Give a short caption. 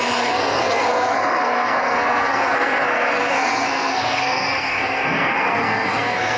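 Huina radio-controlled excavator's electric drive motors whining as the boom, arm and bucket move, the whine rising and falling in pitch as the movements change.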